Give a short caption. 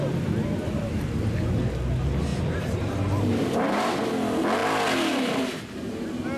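Ford Mustang doing a burnout with its rear tyres spinning: the engine revs up and down repeatedly over the noise of the tyres squealing against the pavement. Voices from the onlooking crowd are heard alongside.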